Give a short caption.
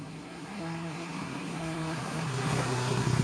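A few short bird chirps over steady outdoor background noise. After an abrupt break, a motor scooter passes by.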